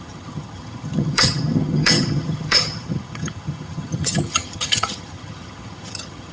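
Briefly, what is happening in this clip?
Hammer striking an iron rod on a hammer head used as an anvil in a wooden stump.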